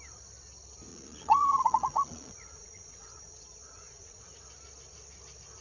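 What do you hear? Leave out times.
Zebra dove cooing.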